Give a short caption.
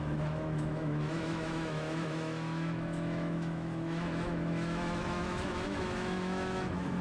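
Peugeot 106 Rally's four-cylinder petrol engine heard from inside the cabin, running at high revs on a track lap. Its pitch climbs and dips with throttle and gear changes.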